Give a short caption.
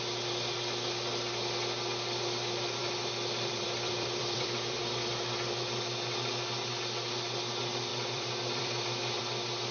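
Grizzly G0602 CNC-converted metal lathe running, turning a titanium bar with a TiN-coated insert while chips curl off the part. A steady machine hum with one constant tone and a hiss throughout.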